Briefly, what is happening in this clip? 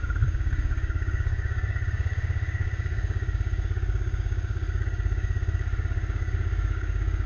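ATV engine idling steadily, a low rumble with a faint whine above it, swelling slightly a couple of times.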